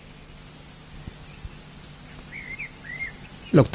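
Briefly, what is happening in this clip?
Small birds calling in the background.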